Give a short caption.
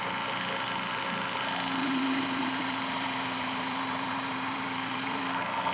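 Work Sharp sharpener with its Blade Grinding Attachment running at high speed with a steady whine, its abrasive belt grinding a machete's edge.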